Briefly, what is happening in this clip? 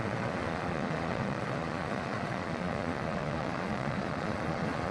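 Flooded creek running high and fast with muddy monsoon runoff: a steady, unbroken rush of water.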